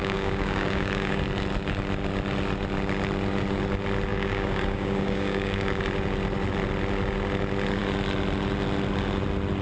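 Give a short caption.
Helicopter engine and rotor running steadily in flight, a constant loud drone with a steady hum.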